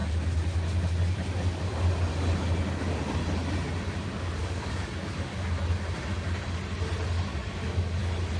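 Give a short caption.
CSX freight train led by a GE ET44AH locomotive sounding its multi-note air horn as it approaches and passes.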